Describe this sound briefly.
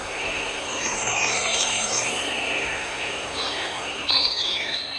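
Small birds chirping and whistling over faint outdoor background noise, in short repeated notes and falling slides.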